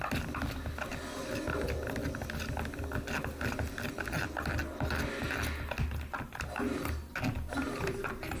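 A plastic stirrer scraping and clicking against the sides and bottom of a plastic tub while mixing a thick glue-and-paint slime base: a continuous run of rapid, irregular clicks and scrapes.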